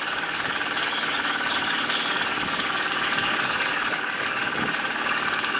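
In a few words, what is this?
boat engine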